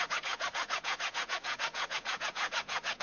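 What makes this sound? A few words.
hacksaw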